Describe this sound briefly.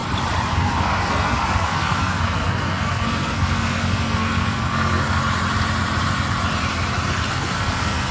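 Heavy truck's diesel engine running steadily under load as the tractor unit drags a disc harrow through ploughed soil.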